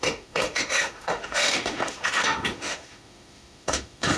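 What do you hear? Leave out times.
A hand tool knocking repeatedly on a hard surface.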